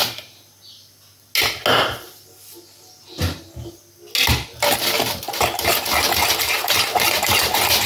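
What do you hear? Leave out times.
Hand whisk beating eggs, sugar and mashed banana into batter in a bowl.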